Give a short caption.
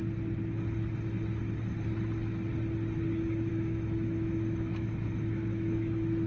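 Cabin noise inside a Boeing 777-300 taxiing after landing: the twin turbofan engines run at low thrust as a steady hum with a held low tone and a higher one.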